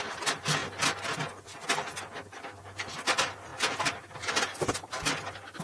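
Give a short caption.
Irregular clicks, taps and knocks of a snare drum and its metal stand being handled and set in place.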